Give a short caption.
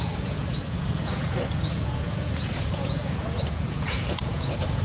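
Outdoor insect chorus.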